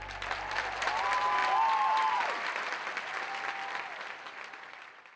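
Audience applauding, with cheering voices rising over the clapping about half a second in; the applause fades out near the end.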